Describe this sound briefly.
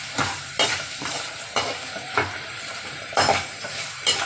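Perforated steel ladle scraping and clacking against a stainless steel kadai as chopped onions are sautéed in hot oil, with a light frying sizzle underneath.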